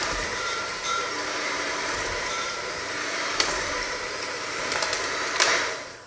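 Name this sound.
hand mixer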